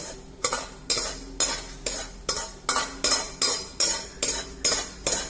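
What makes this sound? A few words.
spoon scraping pan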